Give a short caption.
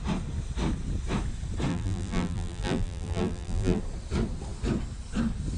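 LMS Black Five steam locomotive 45212 passing close by, its exhaust chuffing in a steady rhythm.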